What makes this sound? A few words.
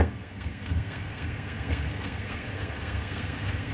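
knocking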